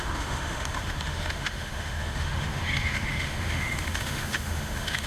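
Semi-truck's diesel engine running with a steady low rumble, heard from inside the cab, with scattered irregular ticks and clicks over it.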